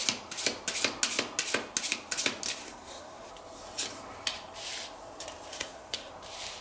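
A deck of Lenormand fortune-telling cards being shuffled by hand: a quick run of crisp card snaps for the first three seconds or so, then a few softer swishes and taps as cards are drawn and laid on the table.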